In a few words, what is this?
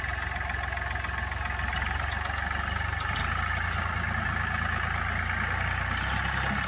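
tractor engine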